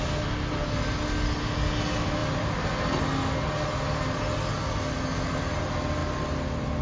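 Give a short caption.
Excavators' diesel engines running steadily under working load, the nearest a Cat 335 digging and swinging topsoil.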